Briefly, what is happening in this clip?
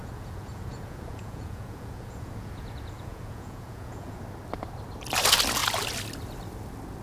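Hooked largemouth bass thrashing at the water's surface beside the kayak.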